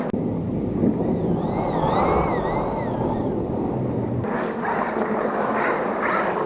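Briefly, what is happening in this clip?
Electric motors of RC drift cars whining, their pitch rising and falling again and again as the throttle is worked, over steady noise from the cars and track.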